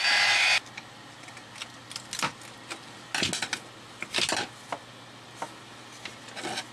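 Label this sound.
rotary tool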